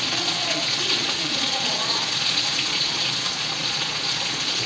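Diced potatoes in masala sizzling steadily in oil in an aluminium kadhai on the gas flame, a hissing frying sound with no stirring strokes.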